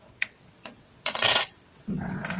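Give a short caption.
Small hard objects clicking and clattering on a tabletop: a few light clicks.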